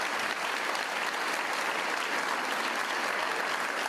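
Audience applauding: a steady clapping of many hands.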